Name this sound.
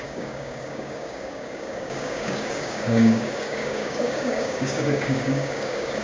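water tap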